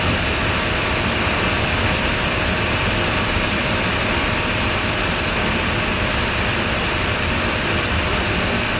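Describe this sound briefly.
Steady background hiss with a faint constant hum.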